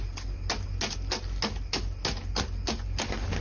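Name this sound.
ice breaking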